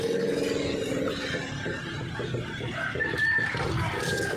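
A rooster crowing.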